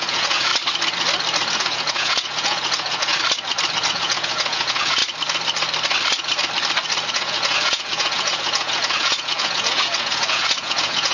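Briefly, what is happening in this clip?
Fuller & Johnson hit-and-miss stationary engine running.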